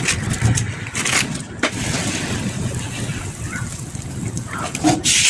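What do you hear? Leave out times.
Batter being brushed and scraped across a hot square griddle pan, over a steady rushing noise.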